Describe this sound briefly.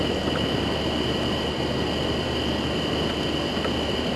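Camcorder background noise, slowed to half speed: a steady hiss with a constant high-pitched whine and a low hum, and a few faint ticks.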